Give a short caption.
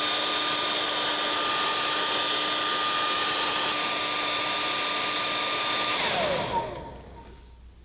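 Handheld hair dryer switched on with a click.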